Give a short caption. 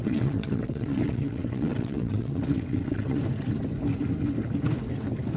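Brastemp Vantage 8.5 kg high-efficiency top-load washer running its wash action on a load of jeans: a steady low motor hum with wet clothes and water churning in the basket.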